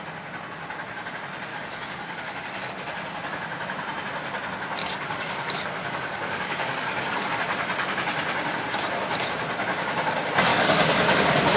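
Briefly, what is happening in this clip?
Victorian Railways K-class steam locomotive K 190 hauling heritage carriages, growing steadily louder as it approaches.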